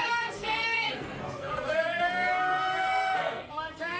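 A person shouting, with short calls early on and then one long drawn-out call held for about a second and a half in the middle.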